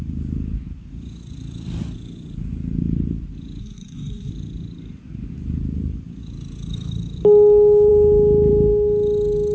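Domestic cat purring, a low rumble that swells and fades with each breath. About seven seconds in, a pure bell-like tone starts suddenly and rings on, slowly fading; it is the loudest sound, and it is struck again near the end.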